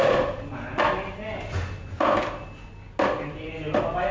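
Salted squid pieces being handled and dropped in a plastic basin of hot water: five sharp wet knocks about a second apart, each trailing off quickly.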